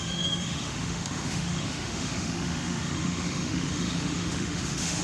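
Steady low background rumble, with a few faint, short high-pitched chirps about a second in, at about two seconds and again near four seconds.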